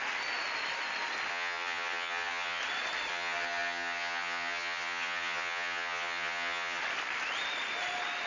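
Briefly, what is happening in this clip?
Audience applauding steadily, with a few whistles and calls over the clapping.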